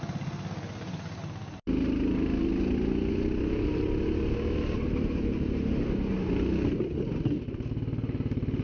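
270 cc racing kart engine. It is first heard from beside the track as a kart passes, then, after an abrupt cut, up close from on board: it revs up for a few seconds and then runs steadily at speed with a fast, even pulsing beat.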